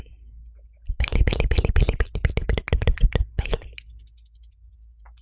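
A rapid run of crackling clicks right at the microphone, starting about half a second in and lasting about two and a half seconds, with a few single clicks at the very start: close-miked ASMR trigger sounds.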